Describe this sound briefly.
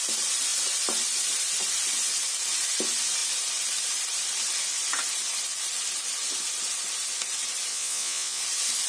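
Sliced onions sizzling steadily in hot oil in a steel kadai, stirred with a wooden spatula that scrapes and knocks lightly against the pan now and then.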